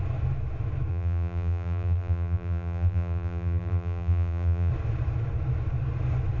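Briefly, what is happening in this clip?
A 2014 Ford Mustang's 3.7-litre V6 running as the car drives at road speed. Heavy wind rumble on the microphone of a camera mounted outside on the hood covers much of it.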